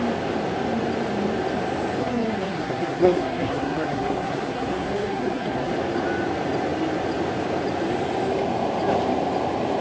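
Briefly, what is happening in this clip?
Steady diesel drone of a self-propelled modular transporter's power pack running.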